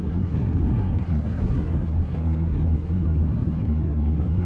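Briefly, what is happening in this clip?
Van cabin noise while driving on an unpaved gravel road: a steady low rumble of engine and tyres, with occasional short knocks and rattles.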